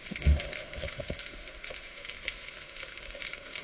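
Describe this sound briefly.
Underwater ambience heard through a camera housing during a breath-hold wait: a steady faint crackling hiss, broken by a few dull knocks.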